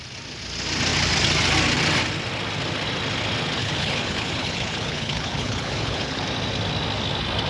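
A car sweeps close past with a brief loud rush of noise, then its engine runs on as a steady low drone.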